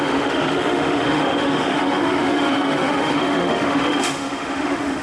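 LeBlond engine lathe running under its 10 hp motor, the spindle and chuck turning with a steady geared hum. About four seconds in, a sharp click and the running hum dies down as the clutch is thrown out and the spindle stops.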